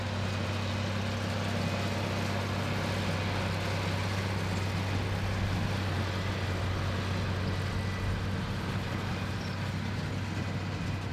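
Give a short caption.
Ford 8730 tractor's six-cylinder diesel engine running steadily under load, driving a Hesston big square baler. The engine drone comes with the clatter of the baler's machinery.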